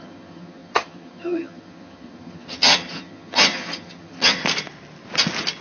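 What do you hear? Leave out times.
Trampoline bouncing: after a single sharp click.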